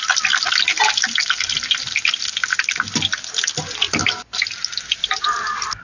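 Sliced onions deep-frying in hot oil in a steel kadai, sizzling with many small crackling pops as a wire skimmer lifts the browned onions out of the oil.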